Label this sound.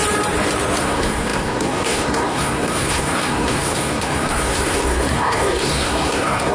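electric oven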